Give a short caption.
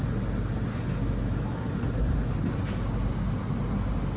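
Macau Light Rapid Transit train, a rubber-tyred automated people mover, running along its elevated guideway, heard from inside the car as a steady low rumble.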